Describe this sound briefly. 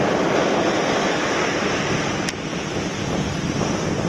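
Surf breaking and washing up a sandy beach, a steady loud rush of water, with wind buffeting the microphone.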